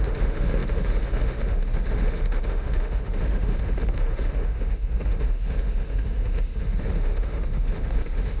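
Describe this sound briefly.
Honda NC750S's parallel-twin engine running at road speed on a motorcycle ride, with steady wind rush on the bike-mounted microphone.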